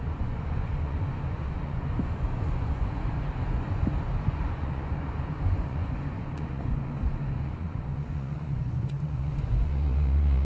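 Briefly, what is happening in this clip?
Steady low engine and road rumble of a car driving slowly, heard from inside the cabin.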